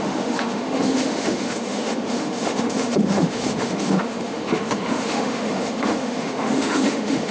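Rubbing and scraping sounds with scattered light clicks and one louder knock about three seconds in.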